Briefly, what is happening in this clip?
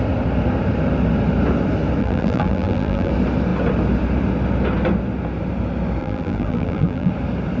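Kobelco SK200 hydraulic excavator running under load while digging and loading soil: a steady diesel engine sound with a hydraulic whine that shifts in pitch as the boom and bucket move, and a few sharp knocks.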